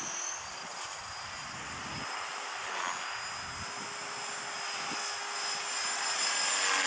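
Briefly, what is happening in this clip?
Electric Align T-Rex 450 Sport radio-controlled helicopter in flight: a high, wavering whine of motor and rotor that rises and falls in pitch as it manoeuvres.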